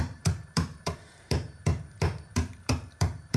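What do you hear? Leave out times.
A heavy length of steel rebar, wrapped in black tape, pounding dry dog biscuits on a plastic bag over a hard counter to crush them to powder.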